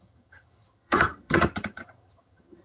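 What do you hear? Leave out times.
Handling noise.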